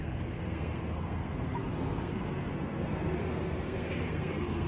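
Intercity coach driving off with its diesel engine running, mixed with steady road traffic noise.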